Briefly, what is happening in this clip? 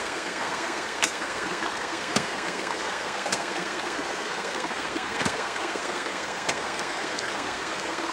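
Steady rushing of running water, a glacial meltwater stream.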